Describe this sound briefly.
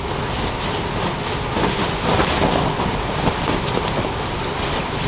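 A cat's paws scratching and pouncing on a cotton bed sheet, with the fabric rustling over a toy being dragged beneath it.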